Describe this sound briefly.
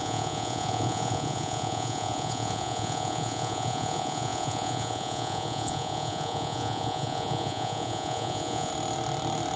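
Vintage Ajax horizontal milling machine running at about 100 rpm, driven by an 8-pole three-phase motor on a VFD, its 5-inch cutter taking a cut about 8 mm deep in aluminium.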